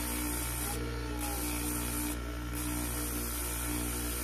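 Electric polishing motor running steadily with an abrasive rubber sleeve on its spindle, a vintage Seiko watch case back held against it: a constant motor hum under a hissing grind of metal on the abrasive, which drops out briefly twice.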